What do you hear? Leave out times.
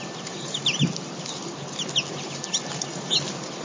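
American goldfinches at a tube feeder: many short, high chirping calls scattered throughout, with wing flutters and a few sharp knocks.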